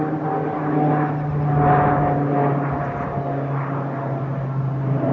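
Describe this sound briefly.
Boeing 777-300ER's GE90 turbofan engines heard from the ground while the airliner cruises high overhead: a steady drone whose tones slowly fall in pitch as it passes, with a few swells in loudness.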